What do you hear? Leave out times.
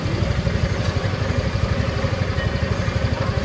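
A small motorcycle engine idling steadily with a fast, even pulse.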